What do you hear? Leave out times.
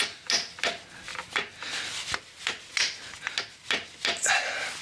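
Rapid light hammer taps on a driver, seating a new radial shaft seal in a hydraulic motor's housing.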